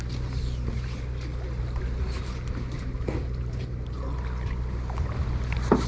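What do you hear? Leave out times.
A boat's engine running at idle with a steady low hum, and a few sharp clicks and knocks scattered through it.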